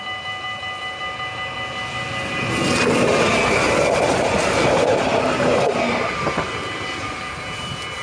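Level-crossing warning bells ringing steadily with an even pulse, while an NS Sprinter electric train passes over the crossing. The train rises loudly about two and a half seconds in, rumbling and clattering over the rails with a couple of sharp clacks, and fades over the last few seconds.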